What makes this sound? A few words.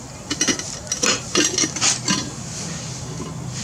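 valve stem tool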